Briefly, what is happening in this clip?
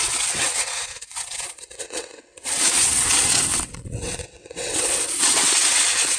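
Packaging being torn open and crinkled, likely the wrapper of the next ice cream. It comes in three long stretches of rustling with short pauses between.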